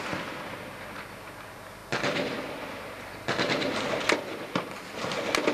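Bursts of automatic gunfire with echoing reports, the first about one and a half seconds in and more in the second half, with a few sharp single cracks among them.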